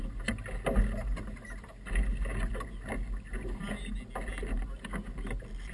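Sounds aboard a small motorboat on choppy water: a steady low rumble with irregular knocks and splashes of water slapping the hull.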